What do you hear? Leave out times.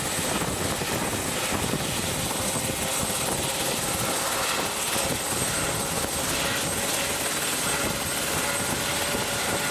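Eurocopter EC120 Colibri helicopter running on the ground with its main rotor turning: the single Turbomeca Arrius turboshaft gives a steady high whine over the even rush of the rotor and fenestron.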